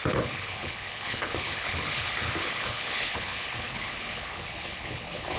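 Puréed tomato sizzling in a hot metal pot on the tempering of spices and curry leaves, with a wooden spoon stirring it and knocking against the pot a few times, the loudest knock near the start.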